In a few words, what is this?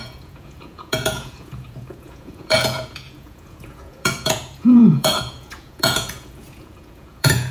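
cutlery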